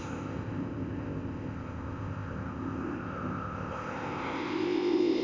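Caio eMillennium battery-electric buses pulling away and passing close by: the electric drive motor whines, slowly rising in pitch over tyre and road noise, and it grows louder about four and a half seconds in. A short hiss of air fades out at the very start.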